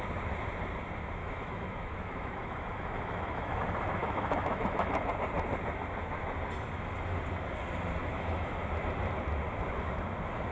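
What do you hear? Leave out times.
A freight train's open-top cars rolling past close by: a loud, steady rumble of steel wheels on the rails.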